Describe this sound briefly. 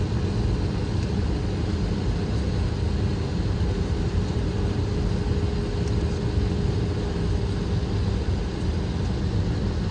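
Airbus A321 taxiing, heard from inside the cabin: the jet engines run steadily at taxi power under a low, even rumble.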